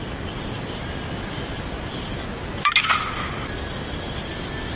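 Louisville Slugger Super Z softball bat striking a softball once, about three seconds in: a sharp crack with a short ring, followed by a few faint clicks.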